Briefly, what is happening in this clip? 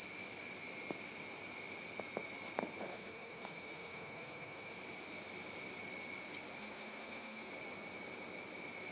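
Rainforest insect chorus: many insects droning steadily at several high pitches at once.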